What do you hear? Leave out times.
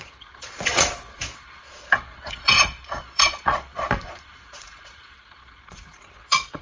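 Kitchen clatter: utensils and dishes knocking and clinking together in a series of irregular sharp taps.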